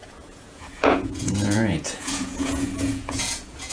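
A paintbrush set down with one sharp clack on a watercolour paint palette, followed by light handling noise.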